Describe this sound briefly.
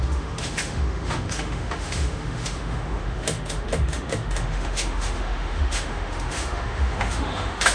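Casablanca Four Seasons III ceiling fan running, its moving air giving an unsteady low rumble, with irregular light clicks.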